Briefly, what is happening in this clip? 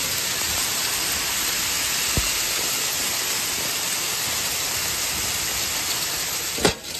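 Steady rushing hiss of shelled corn streaming and spraying inside metal grain-handling equipment through an open door.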